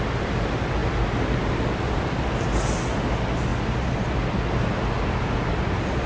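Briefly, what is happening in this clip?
Steady background noise with a low rumble and no speech: room tone during a silent pause.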